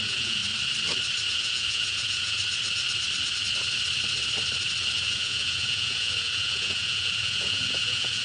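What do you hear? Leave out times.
A steady insect chorus: an unbroken, high-pitched buzzing drone.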